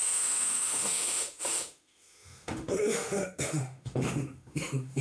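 A man coughing and clearing his throat in several short, rough bursts, after a steady hiss about a second and a half long at the start.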